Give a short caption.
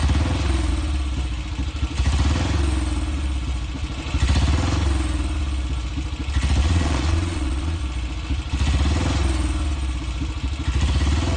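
BSA Gold Star DB32's 350 cc single-cylinder pushrod engine running, its throttle blipped again and again.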